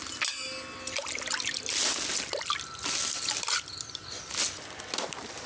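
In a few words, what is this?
stone grinder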